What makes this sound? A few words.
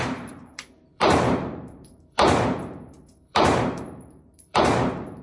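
pistol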